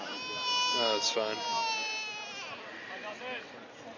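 A long, high-pitched cry held on one steady pitch for about two seconds, with people talking at the same time.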